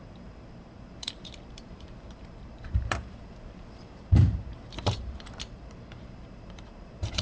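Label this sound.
cordless drill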